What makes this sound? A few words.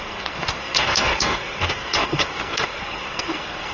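jigsaw puzzle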